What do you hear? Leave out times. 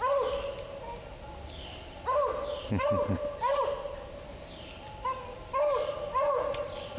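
A beagle baying repeatedly in the distance.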